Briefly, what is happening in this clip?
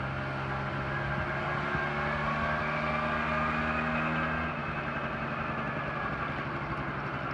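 Moped engine running steadily while riding, with road and wind noise.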